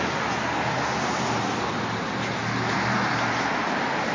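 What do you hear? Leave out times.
Street traffic noise with wind buffeting the microphone.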